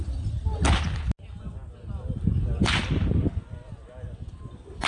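A long whip being swung and cracked: three sharp, loud cracks about two seconds apart.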